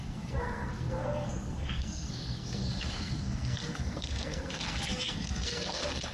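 Water lapping and trickling against a kayak's hull, with wind rumbling on the microphone. The sound cuts out for a moment near the end.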